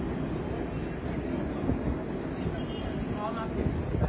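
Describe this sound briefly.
Steady low rumble of city street traffic.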